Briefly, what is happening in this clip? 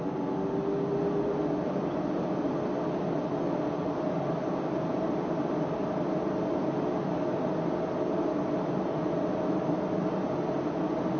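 Elgar SW3500A AC power source running: a steady whir of cooling fans with a hum of several steady tones.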